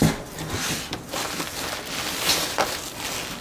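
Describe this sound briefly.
Plastic wrapping crinkling and cardboard rustling as a packaged electric insect zapper is handled and taken out of its box.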